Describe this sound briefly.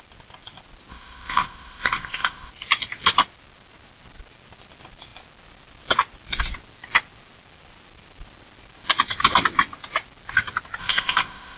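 Computer keyboard typing in five short bursts of rapid keystrokes with pauses between, as short terminal commands are typed and entered.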